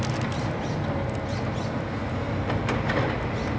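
Diesel engines of two tracked hydraulic excavators running steadily as the machines swing their booms and buckets, with short metallic clanks and squeaks from the working arms and a louder clank about three seconds in.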